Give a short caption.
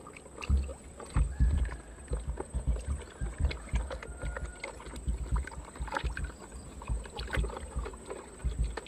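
Water sloshing and splashing in a plastic tub as hands scrub a muddy plastic toy car, in irregular bursts, with a steady high insect drone behind it.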